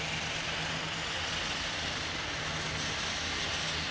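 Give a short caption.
Airbus A350-900's Rolls-Royce Trent XWB turbofans running at taxi idle as the airliner rolls past close by: a steady jet noise with a low hum underneath.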